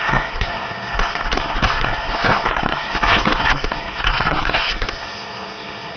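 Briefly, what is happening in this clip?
Laptop display parts handled and pried apart by hand.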